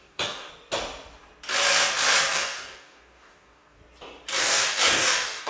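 A workshop power tool running in short bursts: two brief blips in the first second, then two longer runs of about a second each, the second starting about four and a half seconds in.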